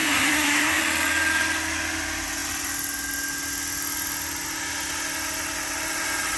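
Large radio-controlled scale Bell 429 helicopter flying slowly, its symmetrical-airfoil rotor blades giving a steady hum under a high, drill-like whine from the drive. The sound eases a little about one and a half seconds in as the helicopter moves farther away.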